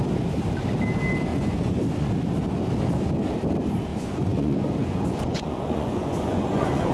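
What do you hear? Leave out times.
Metro station ambience: a steady, loud low rumble.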